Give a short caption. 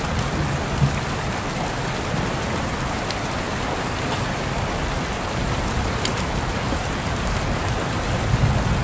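Steady rain, an even hiss with scattered faint drop ticks.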